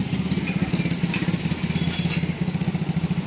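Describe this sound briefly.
Motorcycle engine idling steadily, with a fast, even low pulse.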